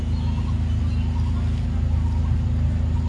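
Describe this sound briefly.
A steady low hum, like an engine or motor running.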